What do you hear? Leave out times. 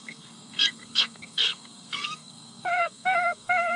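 Common raccoon calling: a run of short, high chirps.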